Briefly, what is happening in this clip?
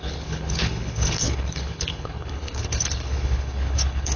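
Small cam shims for a Harley-Davidson Evolution engine clinking against each other and against a dial caliper as they are picked through and measured by hand.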